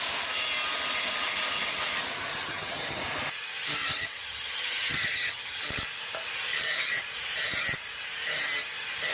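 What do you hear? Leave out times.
Angle grinder working a steel knife blade.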